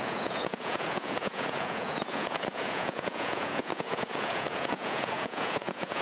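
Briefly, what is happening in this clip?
Aerial fireworks display: many shells bursting in quick succession, a continuous barrage of bangs and crackle with no pause between reports.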